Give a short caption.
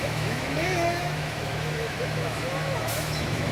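A fire engine's diesel running steadily at pump speed, a continuous low drone, while it supplies the charged hose lines. Faint voices come and go over it.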